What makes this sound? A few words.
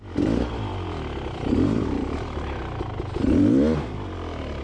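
dirt bike engine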